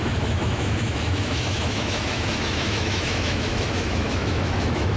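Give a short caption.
Double-stack intermodal container cars of a freight train rolling past at steady speed: steel wheels clattering over the rail joints.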